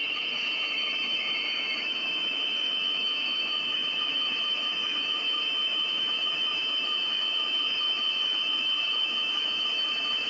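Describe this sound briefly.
HO-scale model diesel locomotives with MRC sound decoders, playing a running diesel engine through their small onboard speakers as they roll along the track. It is a steady, tinny high whine over a running rumble.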